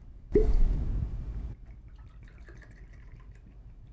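A cork stopper is pulled from a glass gin bottle with a sudden hollow pop about half a second in, ringing briefly. Gin is then poured faintly into a stainless steel jigger.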